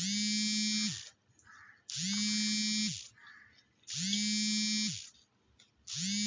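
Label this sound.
electric buzz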